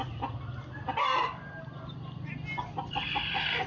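Free-range village chickens (ayam kampung) clucking, with a short loud squawk about a second in and a rooster crowing near the end.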